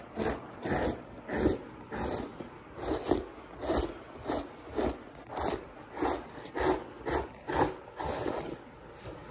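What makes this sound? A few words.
fleshing knife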